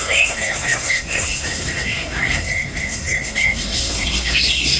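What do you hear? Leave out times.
Many caged green leafbirds (cucak hijau) singing at once: a dense, overlapping chorus of chirps and short whistles that never lets up.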